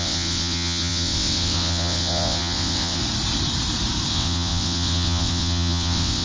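Steady outdoor background noise: an even hiss with a low rumble underneath, and no distinct knocks or calls.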